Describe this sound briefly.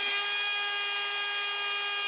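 Bosch Colt palm router on a CNC Mogul machine spinning a 1/8-inch two-flute bit, making a profile cut through bamboo board. It gives a steady high whine with overtones, and the pitch steps down and back up several times.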